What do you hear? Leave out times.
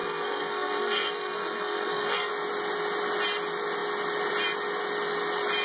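CNC router spindle running steadily while cutting a halftone pattern of dots into a board.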